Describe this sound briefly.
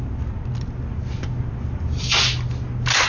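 Gunshots.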